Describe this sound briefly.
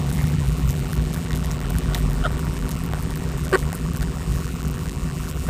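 Hens clucking softly as they peck at a banana through chicken wire.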